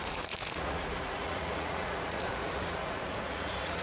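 Cumin seeds sizzling and crackling in hot oil in a small tempering pan, with a dense run of crackles about half a second in and a few scattered pops later. This is the start of a tempering (phodni), the seeds frying in the oil.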